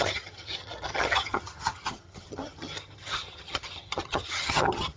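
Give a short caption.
Paper card and leaflets being handled.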